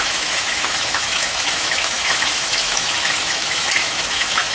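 Köfte (ground-meat patties) frying in a pan: a steady sizzle with many small crackles, and a couple of sharper pops near the start and near the end.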